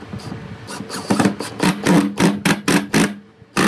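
Cordless drill running in about ten short trigger bursts, starting about half a second in, as its bit goes into a pine leg; a last burst comes near the end.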